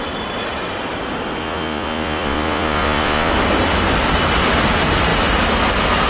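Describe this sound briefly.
Boeing 777F jet engines on a landing: a fairly quiet whine with high tones gliding down.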